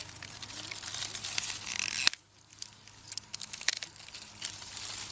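Rustling and crackling of leaves and dry stalks as a hand pushes through a prickly cardoon plant. The sound breaks off abruptly about two seconds in, then goes on more quietly.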